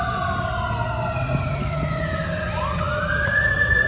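Emergency vehicle siren wailing: a long slow fall in pitch, then a rise back up about three seconds in, cutting off suddenly at the end.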